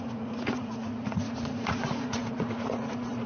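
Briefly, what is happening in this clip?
Paper and cardboard being handled: a paper sheet and tissue rustling and a cardboard tablet box scraping and tapping as it is lifted and turned, with scattered sharp ticks.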